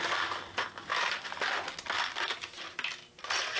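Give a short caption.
Crinkling and rustling of a clear plastic blister pack and its card backing being handled and opened to get at wire connector caps, in irregular bursts.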